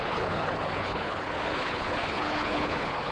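A passing vehicle's steady rushing noise that swells a little and then eases off.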